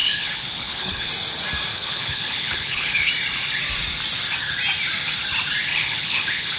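Woodland ambience: many short, scattered bird chirps and calls over a steady high-pitched background noise.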